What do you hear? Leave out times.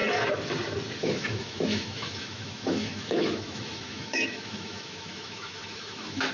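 A metal ladle scraping and knocking against a large aluminium pot as frying vegetables are stirred, in irregular clinks over a soft sizzle.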